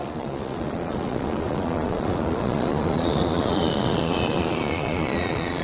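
A steady rushing noise, like wind, with a high whistle that slides slowly down in pitch.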